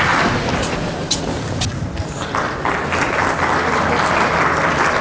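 Audience applause dying away to scattered claps and a faint hall murmur.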